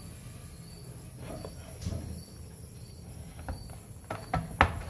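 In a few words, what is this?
laptop handling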